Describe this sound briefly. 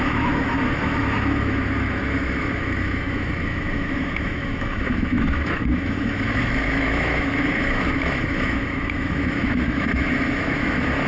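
KTM 990 Adventure's V-twin engine running at a steady pace while riding a dirt track, heard from a helmet-mounted camera, under an even rushing noise.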